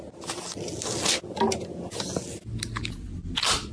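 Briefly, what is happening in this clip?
Hands packing a fabric travel bag: irregular rustling, rubbing and scraping of the cloth and of the items pushed into it, with zipper-like strokes.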